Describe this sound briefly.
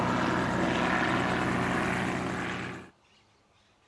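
Cessna 206H Stationair's six-cylinder piston engine and propeller at takeoff power, growing louder as it climbs out and passes overhead.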